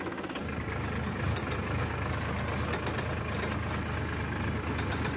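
Powertrac Euro 50 tractor's three-cylinder diesel engine running steadily. Its low note grows louder a little under half a second in as the tractor moves off along the lane.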